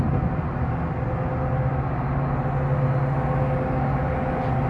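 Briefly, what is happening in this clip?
Steady low rumble of a diesel train engine running nearby.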